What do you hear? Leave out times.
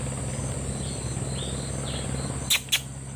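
Steady insect chirring.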